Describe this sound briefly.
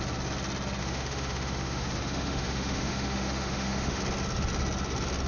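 Ursus C-330M tractor's two-cylinder diesel engine running loud under load as it pulls a cultivator.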